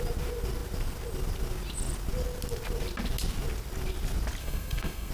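A deer feeding at a round tray on the forest floor: a few sharp knocks against the tray, three in all, the last about five seconds in, over a steady low rumble.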